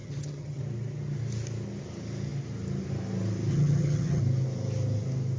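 Kiln-dried kindling burning hard in a metal fire-pit bucket: a steady low rumble that swells about three and a half seconds in, with a few sharp crackles and pops from the wood.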